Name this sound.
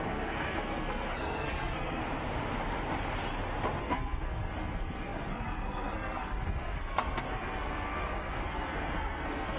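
traffic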